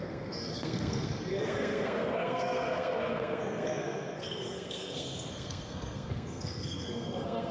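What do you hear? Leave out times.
Futsal match in a large echoing sports hall: players shouting, the ball being kicked and bouncing, and many short high squeaks of shoes on the floor.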